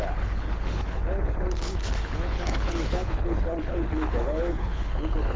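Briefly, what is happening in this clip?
A voice speaking in the manner of an old radio broadcast, laid over a deep, steady low rumble from a dark-ambient drone.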